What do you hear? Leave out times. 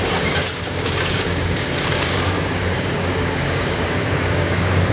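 Hitachi 870 LCR demolition excavator's six-cylinder Isuzu diesel running steadily with a deep hum.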